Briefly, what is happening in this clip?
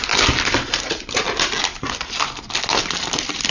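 Wrapper of a 2020-21 Upper Deck Series 1 hockey card pack crinkling and tearing as it is opened by hand.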